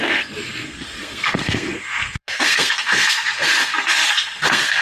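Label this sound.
scraping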